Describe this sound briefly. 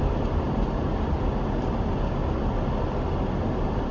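Car driving, a steady low rumble of engine and tyre noise.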